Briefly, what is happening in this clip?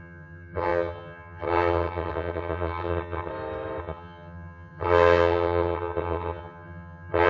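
Amtrak diesel locomotive's air horn blowing the grade-crossing signal as the train approaches: repeated sets of long, long, short, long blasts that grow louder as it nears.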